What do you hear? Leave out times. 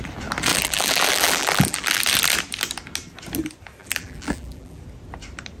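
Protective plastic wrap crinkling and tearing as it is pulled off a handbag's chain strap, and tissue paper rustling as it is handled inside the bag. It comes in several bursts of crackling with short quiet gaps between.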